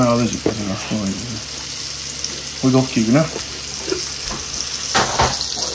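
Smelts frying in oil in a cast iron skillet, a steady sizzle, with a couple of sharp knocks about five seconds in.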